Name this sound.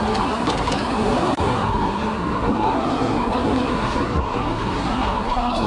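wind noise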